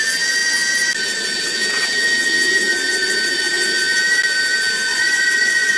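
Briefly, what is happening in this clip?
Small DC hobby motors driving a miniature rubber conveyor belt.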